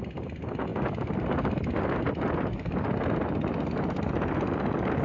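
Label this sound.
boat engine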